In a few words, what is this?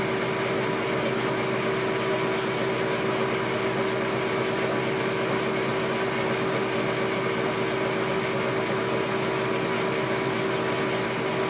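lathe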